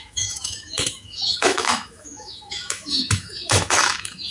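Pliers clicking and snipping as they strip the insulation off the end of a new copper power-cord wire: a handful of short, sharp clicks spaced irregularly, with the loudest near the end.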